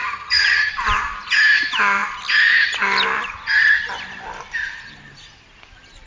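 Donkey braying: a run of harsh, squeaky calls about one a second, mixing high-pitched and lower parts, that fades out about two-thirds of the way through.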